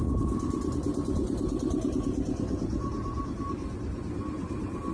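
JR 115-series electric train pulling out of a station platform, its motors and wheels making a loud rhythmic rumble that eases off after the first couple of seconds.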